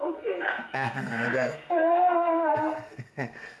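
Speech: a person's voice talking, with pitch rising and falling, fading out about three seconds in.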